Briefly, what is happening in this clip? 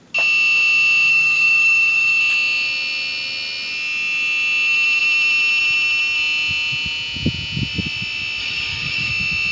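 Piezo buzzer of an Arduino ultrasonic distance alarm giving a continuous high-pitched buzz that swells and fades slowly.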